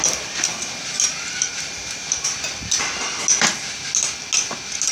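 Light, irregular clinks of metal spoons against ceramic plates and bowls as people eat, a few sharp ticks a second, one louder clink about two-thirds of the way in.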